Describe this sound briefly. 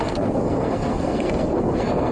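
Mountain bike descending a rocky dirt trail at speed, picked up by a camera mounted on the bike or rider: a dense rattle of tyres, frame and components over rocks and roots.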